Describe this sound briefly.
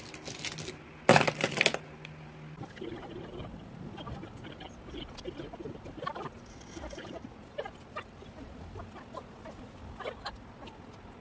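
Sharpie marker tips scratching and flicking across drawing paper in short quick strokes, giving scattered light ticks.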